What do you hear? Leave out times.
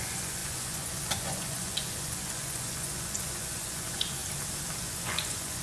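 Bread fingers deep-frying in hot oil in a frying pan.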